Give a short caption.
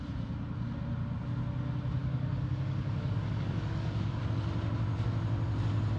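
Two TasRail diesel-electric locomotives working hard under power as they haul a container train, their engines' low drone growing steadily louder as they approach and pass close.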